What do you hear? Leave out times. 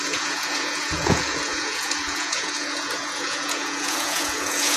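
Tomatoes, chillies, garlic, onion, sesame and cashews sizzling steadily in oil in a pan on low heat, stirred with a silicone spatula.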